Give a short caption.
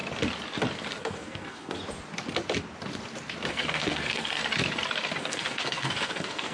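Footsteps on a wooden boardwalk.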